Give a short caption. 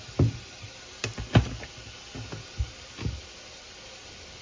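Knocks and clatter of a glass electric kettle and its power cord being handled, set down on a countertop and plugged into a wall outlet.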